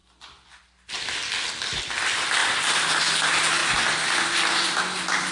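Congregation applauding, starting suddenly about half a second in and lasting about five seconds before fading.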